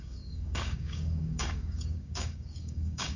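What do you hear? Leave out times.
A hoe chopping into garden soil.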